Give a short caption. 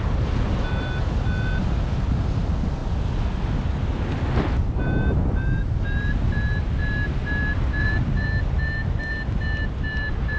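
Wind buffeting the microphone of a paraglider in flight, with a variometer beeping over it.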